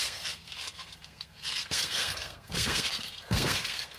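Trampoline mat and springs thudding and rattling under a jumper: several irregular hits, the loudest and deepest about three and a half seconds in.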